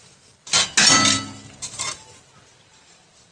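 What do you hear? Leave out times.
Computer power supply's sheet-steel case being handled and closed up: scattered clicks, knocks and metal rattles in irregular clusters.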